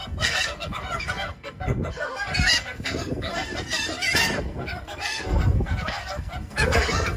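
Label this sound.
gull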